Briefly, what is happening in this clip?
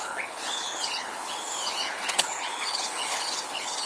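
Small birds chirping repeatedly in short rising and falling calls, over faint scraping from a knife blade carving a wooden stick.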